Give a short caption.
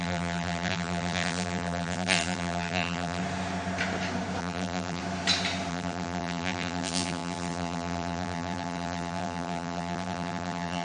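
A steady low mechanical hum with a few short clicks and knocks scattered through it.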